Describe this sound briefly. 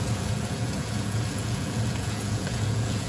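Onion, chicken breast and egg sizzling in a nonstick wok while a spatula stirs them, over a steady low mechanical hum.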